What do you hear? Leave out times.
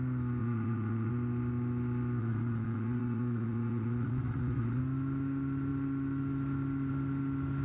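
Skywalker FPV plane's electric motor and propeller heard from the onboard camera: a steady whine of several tones over wind rush.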